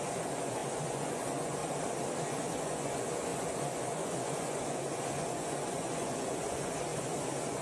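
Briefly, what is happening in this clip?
Steady cockpit noise of an F/A-18 jet in flight, heard inside the canopy: engine and air rush as an even, unchanging noise with a steady mid-pitched tone over it.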